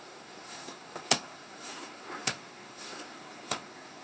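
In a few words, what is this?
playing cards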